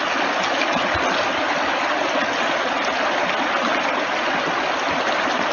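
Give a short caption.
Small rocky creek running, a steady rush and babble of water.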